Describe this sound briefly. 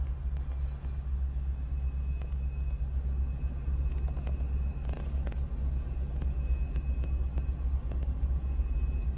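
Union Pacific freight train rolling past, heard as a steady, muffled low rumble from inside a stopped car.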